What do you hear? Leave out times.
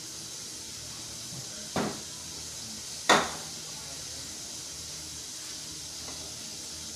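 Four short clacks and knocks of cookware being handled and set down on a stainless steel counter and hotplate, the first and last loudest, over a steady high hiss.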